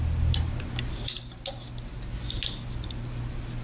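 A few light, sharp clicks and ticks, spaced irregularly, as rubber loom bands are stretched and slipped onto the plastic pegs of a Rainbow Loom, over a faint steady hum.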